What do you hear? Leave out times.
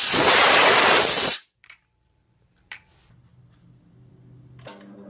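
A 100-ton hydraulic press's pump motor running steadily with a machine hum, crushing a steel gas cylinder.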